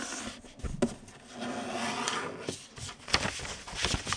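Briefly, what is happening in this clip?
A printed paper-airplane sheet being folded by hand on a tabletop: irregular rustling, sliding and crinkling of paper, with short sharp taps and scrapes as the folds are pressed down.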